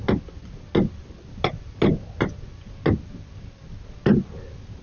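Stylus tip tapping on an interactive display's screen while writing, about seven short, irregular ticks.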